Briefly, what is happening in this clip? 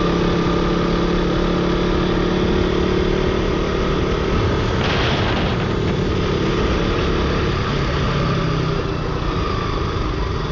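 Motorcycle engine running at a steady pitch while riding.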